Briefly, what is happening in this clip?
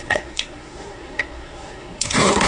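A metal spatula scraping and chipping built-up frost off the inside walls of a small freezer: scattered sharp scrapes and clicks.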